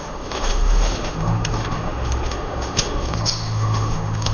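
Close-miked eating sounds: wet chewing with a few sharp, sticky clicks of lips and mouth on a soft green glutinous rice cake. A low steady hum comes in about one and a half seconds in.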